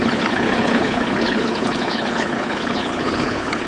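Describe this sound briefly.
Steady rushing of river water, the current pouring into a swirling eddy.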